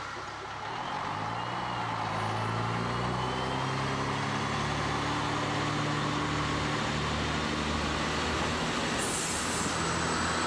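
Two coupled Burgenlandbahn LVT/S light diesel railcars pulling out, the diesel engine rising in pitch as they accelerate and then running steadily. A short high hiss comes about nine and a half seconds in.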